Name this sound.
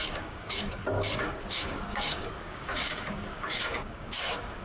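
ratchet wrench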